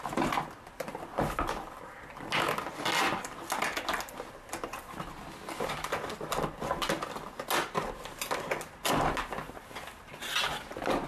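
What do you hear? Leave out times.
Cardboard camera box being handled and opened by hand: scattered scrapes, taps and rustles of the cardboard and its flaps, with several sharper knocks spread through.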